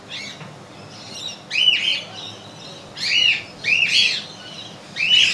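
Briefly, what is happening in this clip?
Small birds chirping.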